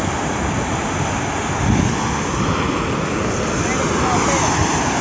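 Sea waves breaking and washing over shore rocks, with wind buffeting the microphone in a steady rumble.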